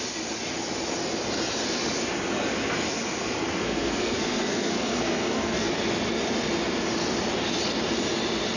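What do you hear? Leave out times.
Bed bug heat-and-steam treatment equipment running steadily: a constant machine hum under a loud, even hiss.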